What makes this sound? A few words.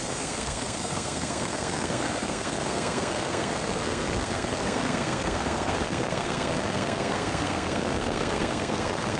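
rain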